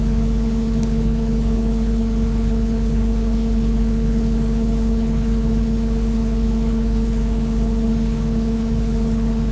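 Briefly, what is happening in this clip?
Steady electrical hum with a stack of overtones over faint hiss, unchanging throughout. It is a fault of the soundtrack, not the trams.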